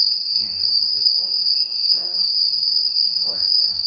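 A steady high-pitched tone rings without a break, with faint male speech under it.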